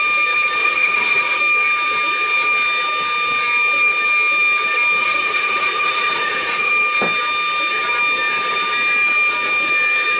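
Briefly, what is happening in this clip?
CNC router spindle running at a steady, high-pitched whine as its bit carves a relief pattern into a wooden panel, with a hiss from the cutting.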